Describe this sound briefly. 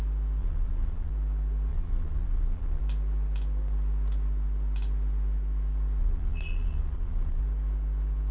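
A steady low electrical hum throughout.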